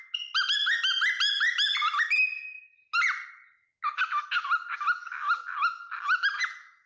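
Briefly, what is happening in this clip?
Cockatiel singing and chattering.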